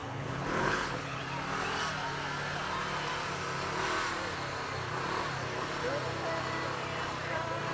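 Side-by-side UTV engine revving hard as it races through a mud pit, its pitch climbing and falling with the throttle. Spectators talk nearby.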